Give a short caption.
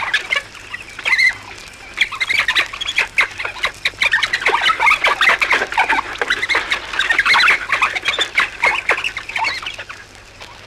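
A pack of African wild dogs twittering.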